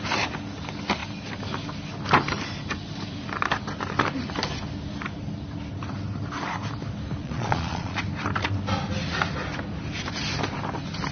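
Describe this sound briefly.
Paper book pages rustling as they are turned by hand, in short, irregular rustles.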